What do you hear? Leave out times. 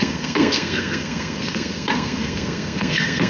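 Tennis rally on a hard court.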